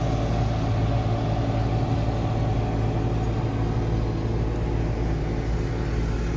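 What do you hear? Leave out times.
A 2007 Peterbilt's Caterpillar diesel idling steadily, heard from inside the cab.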